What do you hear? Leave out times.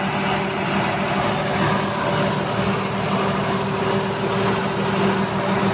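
Diesel generator set's engine running steadily at a constant speed, a continuous drone with a few steady tones.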